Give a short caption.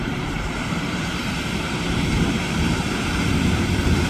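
Pickup trucks driving through deep floodwater.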